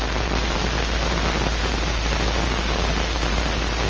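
Steady hiss with a low hum underneath, the background noise of an old film soundtrack, with no other sound standing out.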